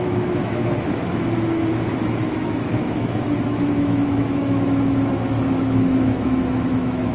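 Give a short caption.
Running sound inside a JR 205 series electric commuter train's motor car: a steady rumble of wheels and traction gear, with the traction motors' whine sliding slowly down in pitch as the train slows.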